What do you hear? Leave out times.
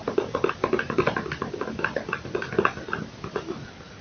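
Slime made of body wash and salt being stirred.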